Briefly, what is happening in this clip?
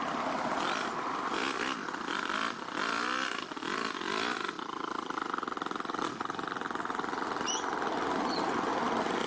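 The Toyan FS-L200 two-cylinder four-stroke nitro engine in an RC crawler is running under throttle as the truck drives, its revs rising and falling.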